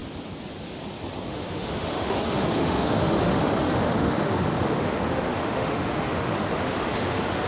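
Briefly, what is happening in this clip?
Ocean waves breaking on a beach.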